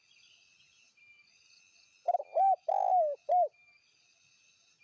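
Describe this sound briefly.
Spotted dove (tekukur) cooing.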